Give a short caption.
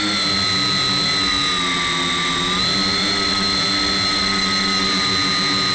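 Electric tricopter's three motors and propellers whining steadily as heard from the on-board camera. The pitch lifts and settles several times as the throttle changes in flight.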